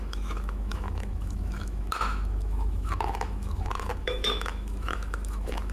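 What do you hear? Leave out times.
A person biting and chewing a clay roll close to a clip-on microphone: a quick run of sharp crunches and crackles as the clay breaks between the teeth.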